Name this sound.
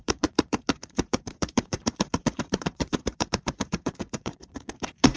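pegboard pegs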